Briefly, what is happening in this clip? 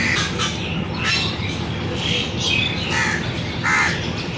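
Birds calling: a series of short calls.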